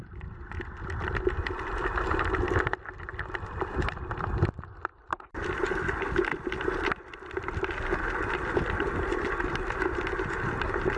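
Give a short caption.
Underwater recording of a steady motor drone with water noise, typical of a boat engine carrying through the water, dipping briefly a few times.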